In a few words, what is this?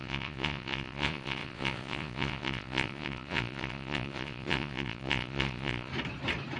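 engine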